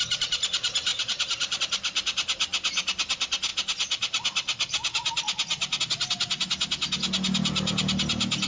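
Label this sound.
dollarbird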